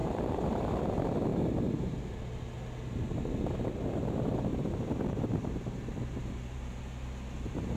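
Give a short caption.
Toyota Kijang 5K four-cylinder engine idling with a steady hum while the newly fitted AC blower fan runs. Air buffets the microphone in three rumbling gusts.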